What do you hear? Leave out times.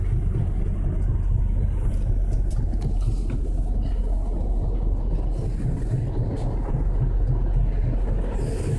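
MBTA commuter rail coach heard from inside while moving: a steady low rumble of wheels on rail, with a few sharp clunks.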